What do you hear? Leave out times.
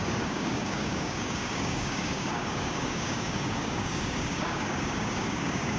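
Hot rolling mill at work: a steady loud industrial din from the 3-Hi roughing mill and its roller table as a red-hot 130 mm square steel billet is rolled.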